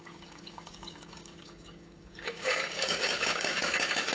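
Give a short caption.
A shaken cocktail is poured from a metal shaker through a fine-mesh strainer into a glass of ice.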